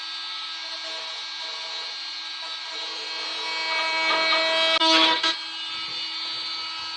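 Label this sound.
power drill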